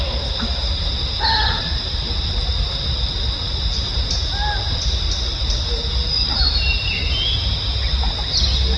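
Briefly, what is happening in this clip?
Forest ambience: a steady high-pitched insect drone made of two even tones.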